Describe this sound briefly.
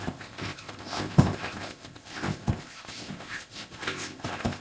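Fabric kayak spray cover rustling and rubbing as it is pulled and pressed into place over the deck of a folding kayak, with irregular small clicks and taps from handling its fittings.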